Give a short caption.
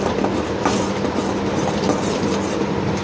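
A steel spoon clinking and scraping against a stainless steel pan while stirring porridge.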